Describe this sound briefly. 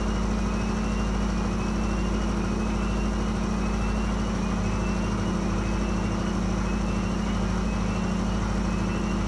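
Inboard marine diesel engine idling steadily just after a cold start.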